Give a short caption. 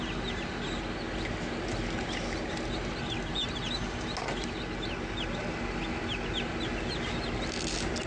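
Newly hatched chicken chicks peeping continuously, many quick falling peeps overlapping. A few sharp taps and a steady low hum sound underneath.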